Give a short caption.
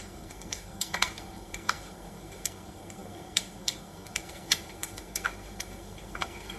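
Metal spoon clinking and scraping against a small cup while crushing and stirring a stock cube to dissolve it.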